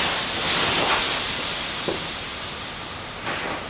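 Air hissing out of the open valve of an inflatable sleeping mat as the mat is rolled up and pressed down to empty it. The steady hiss slowly fades.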